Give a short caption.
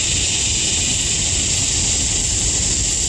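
Chorus of insects droning steadily at a high pitch.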